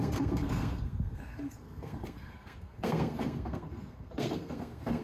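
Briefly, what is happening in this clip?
Plastic feed bin and its lid being handled, with a large plastic container knocking against it: a run of clattering knocks early on.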